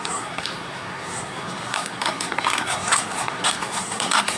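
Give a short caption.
Scissors cutting open a paper envelope.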